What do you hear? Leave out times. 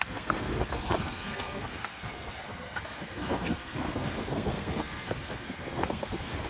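Wind buffeting the microphone outdoors, a steady low rumble, with scattered faint knocks mixed in.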